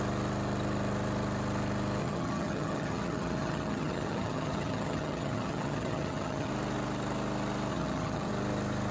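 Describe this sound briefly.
Craftsman M230 mower's 163cc Briggs & Stratton engine starting up and running steadily at a constant speed.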